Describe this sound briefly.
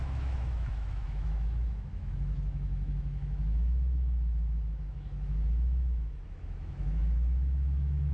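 Dodge Challenger R/T's 5.7-litre HEMI V8 pulling the car uphill with a deep, steady drone.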